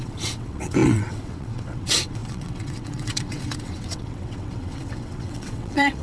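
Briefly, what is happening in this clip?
A man chewing a mouthful of sandwich in a car, over a steady low cabin hum.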